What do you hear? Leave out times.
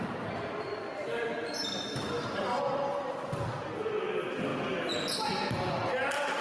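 Volleyball being played in a large echoing gymnasium: several sharp hits of the ball, over steady chatter and calls from the players.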